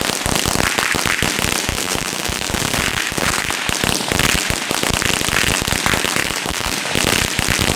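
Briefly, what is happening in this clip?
A long string of firecrackers on a lawn going off in a rapid, unbroken rattle of small bangs.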